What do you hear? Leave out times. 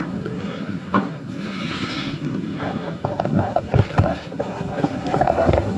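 Knocking, rustling and scraping of gear and clothing being handled inside a fabric ice-fishing tent, over a steady low rumble.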